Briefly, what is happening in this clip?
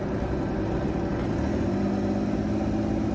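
Off-road side-by-side buggy engine heard from on board while driving, under a steady rush of wind and road noise.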